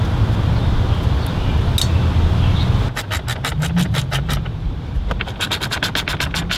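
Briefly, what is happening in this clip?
Hand ratchet wrench clicking rapidly as it turns the mounting bolts of a BMW E39 auxiliary electric fan.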